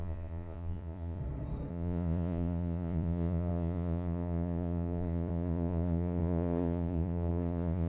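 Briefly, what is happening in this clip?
Commuter train running at speed, heard from inside the carriage: a steady rumble of wheels on track with an electric motor hum.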